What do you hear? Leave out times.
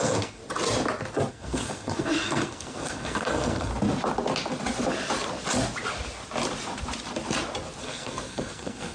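Cardboard box being opened and rummaged through by hand: irregular rustling, rubbing and scraping of cardboard and packing.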